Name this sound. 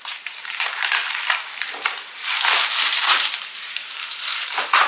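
packaging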